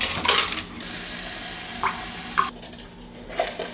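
A plastic shaker bottle being shaken, a quick rattling clatter that stops just under a second in. Then a steady hiss with two light clinks, and one more clink near the end.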